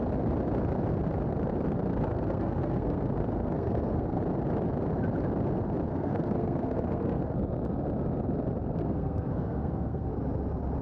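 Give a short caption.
Loud, steady rush of air around the cockpit of a Schweizer SGS 2-32 glider and over the microphone on the landing approach, with no engine.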